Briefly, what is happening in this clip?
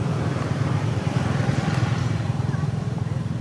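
A low steady hum with a hiss over it, slowly fading away.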